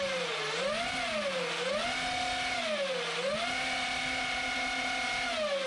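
Arrma Infraction 8S RC car's brushless motor and drivetrain whining as it is revved with its saw-blade wheels spinning off the ground. The pitch rises and falls twice, then holds high twice for a second or more each, and winds down at the end.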